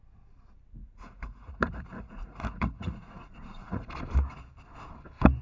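TOGUARD trail camera being jostled on its pole as an elk cow tugs on its strap: scraping and rubbing against the camera body with a string of knocks. It starts about a second in, and the loudest knock comes near the end.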